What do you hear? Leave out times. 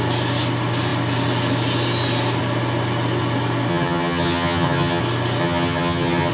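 Gillette Fusion5 Power razor's battery-driven vibration motor humming steadily while the five blades scrape across stubble, shaving against the grain.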